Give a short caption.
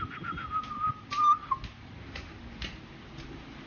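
A person whistling a short wavering tune in two phrases.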